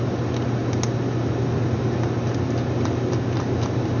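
Light, irregular ticks of a precision screwdriver turning a tiny screw in a GoPro HERO4 Session's housing, over a steady low hum.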